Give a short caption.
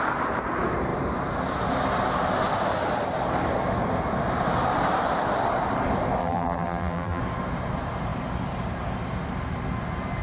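Diesel locomotives of an empty ballast train approaching, a steady low engine drone that slowly grows louder.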